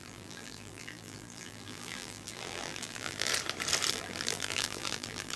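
A crinkling, crackling rustle that starts about two and a half seconds in, grows louder, then eases off near the end.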